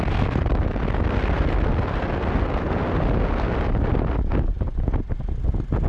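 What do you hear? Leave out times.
Wind buffeting the microphone of a camera moving along at riding speed.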